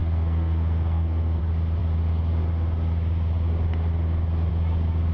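Cessna 172's piston engine and propeller heard from inside the cabin in flight: a steady low drone with constant airflow hiss.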